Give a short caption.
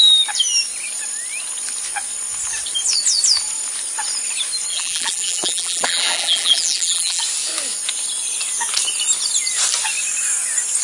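Outdoor ambience of birds calling in short, falling chirps over a steady, high insect drone, with a few sharp clicks scattered through.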